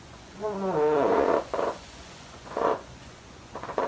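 A man's voice: a long, rough groan falling in pitch, followed by a few short voiced breaths. It is the sound of exasperation.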